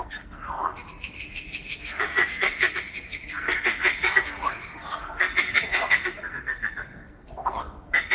Botanical Gardens of Strasbourg University, Rue Goethe, Strasbourg, Frankreich - night frogs
night frogs in town during tteh confinement